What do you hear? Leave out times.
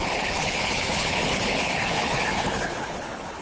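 Electric-hauled Indian express train running through a station at high speed.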